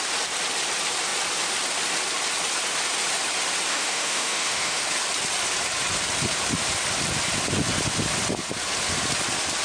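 Small mountain stream cascading between granite boulders, a steady rush and splash of water, with a few low bumps in the second half.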